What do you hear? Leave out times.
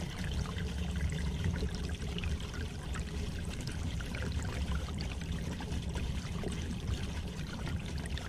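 Steady trickling, rushing water noise.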